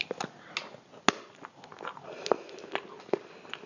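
Irregular sharp clicks and crackles from close-miked handling of a piping bag and a cream-topped novelty food shoe. The loudest click comes a little over a second in.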